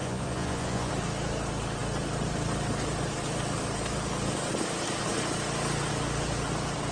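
Motorcycle engine running steadily while riding, with a low hum under wind and road noise on the microphone.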